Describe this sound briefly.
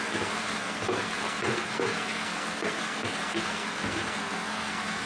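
A plastic tub of lye solution mixed with cashew pulp, held upside down over a bowl of cooking oil while it drains.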